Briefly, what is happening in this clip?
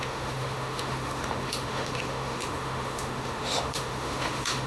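Soft, sparse clicks and small wet picking sounds of chopsticks and fingers pulling meat from a steamed boxfish, a few clicks sharper than the rest, over a faint steady hum.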